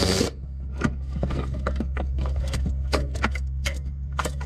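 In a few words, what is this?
cordless ratchet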